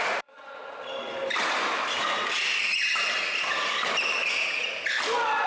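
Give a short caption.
Spectators shouting and cheering in an echoing sports hall during badminton rallies, with thuds of racket strikes and players' footwork on the court.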